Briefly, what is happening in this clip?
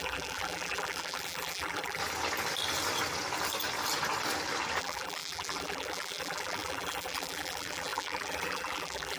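Brinjal gotsu, a tamarind-and-jaggery gravy, boiling in a kadai on a gas stove: a steady bubbling hiss with scattered small pops.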